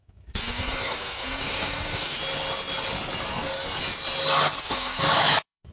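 Table saw running steadily with a high, constant whine, starting and stopping abruptly.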